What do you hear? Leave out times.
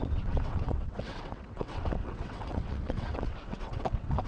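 A horse's hoofbeats, heard from on its back as it is ridden along a dirt and grass farm track: a steady run of dull clip-clops.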